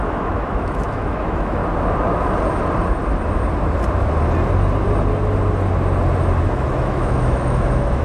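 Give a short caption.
Jet engines of an Emirates Airbus A380-861 (four Engine Alliance GP7200 turbofans) running on the runway.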